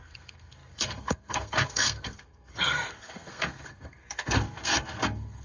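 Irregular metallic clicks and knocks of a wrench working loose the 12 mm bolts on a 2016 Toyota 4Runner's underbody cover, with a few louder thumps as the tool is handled.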